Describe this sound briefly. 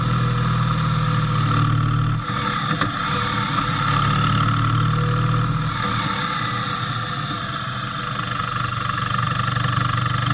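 Motorcycle engine running under way on a winding climb.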